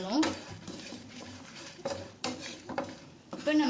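A spatula stirring and scraping dry-roasting grated coconut, dried red chillies and whole spices around a nonstick pan, with a few sharp clicks of the spatula against the pan about two to three seconds in.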